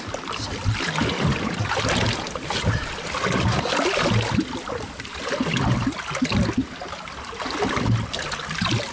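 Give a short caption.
Sea water lapping and sloshing against shoreline rocks.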